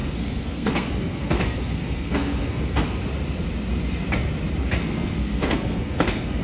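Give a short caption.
Passenger coaches rolling past, their wheels clicking irregularly over rail joints and pointwork over a steady rumble.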